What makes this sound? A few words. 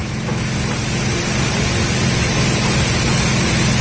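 rifle bolt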